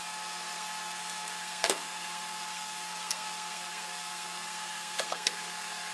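Light clicks and knocks of a steel knife tang and wooden handle slabs being handled and set down on a workbench: one sharp knock about two seconds in, a lighter click over a second later, and two close together near the end. A steady hum runs underneath.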